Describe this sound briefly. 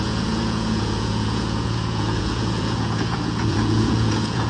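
Case 125B excavator's diesel engine running steadily as the machine works its bucket into a tree stump.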